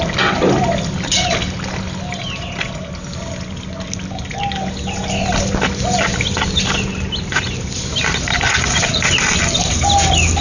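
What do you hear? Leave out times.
Two-week-old broiler chicks calling faintly and repeatedly: short falling peeps mixed with softer, lower clucking calls.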